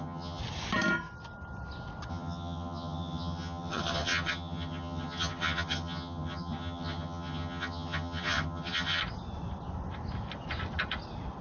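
A Steeda jacking rail set down on the driveway with one loud clank and a ringing tone about a second in, then scattered small metal clicks and clinks as a bolt is worked by hand into a threaded hole in the car's underside, being started at an awkward angle.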